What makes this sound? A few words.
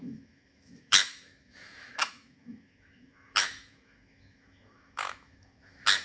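parrot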